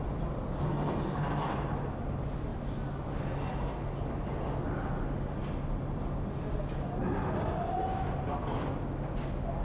Lisbon, Travessa do Forno do Torel - street ambience
noon break is over, nearby contruction work starts, echoes of tools and voices, street and station ambience